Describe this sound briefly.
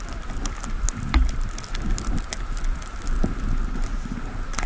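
Handling noise on a body-worn action camera as the rider slows to a crawl on snow. It is a low rumble with many scattered sharp ticks and knocks and a faint steady high hum.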